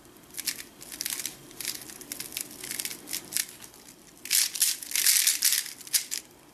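MoYu Aolong v2 3x3 speedcube being turned fast by hand, its plastic layers clicking and clacking in quick runs of turns as an F-perm algorithm is executed. The longest and loudest flurry of turns comes about four and a half seconds in.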